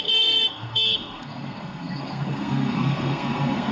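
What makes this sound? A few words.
vehicle horn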